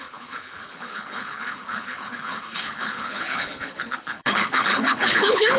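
A large flock of white domestic ducks quacking in a continuous, busy chorus that grows louder. About four seconds in, it cuts abruptly to much louder, close-up quacking from ducks crowding all around.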